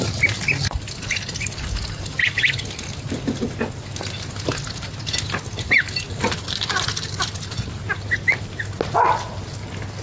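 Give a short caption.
A brood of domestic goslings peeping.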